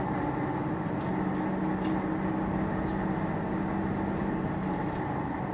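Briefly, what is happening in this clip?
Diesel railcar engine running under power as the train pulls away and gathers speed, heard from inside the cab.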